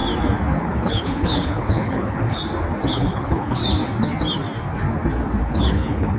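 Small birds chirping: short, high calls repeating irregularly, about one or two a second. They are faint, over a low background rumble.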